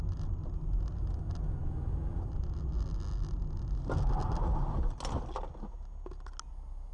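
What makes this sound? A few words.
car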